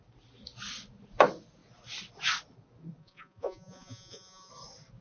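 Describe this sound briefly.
A few sharp taps and knocks on the glass of an interactive smart board as it is worked by hand and stylus.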